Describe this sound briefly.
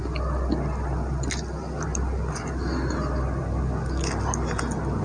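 Close-miked chewing of soft Black Forest cake with whipped cream, in a steady wet mouth sound. About half a dozen sharp clinks of a metal fork against a ceramic plate are spread through it, a couple of them ringing briefly.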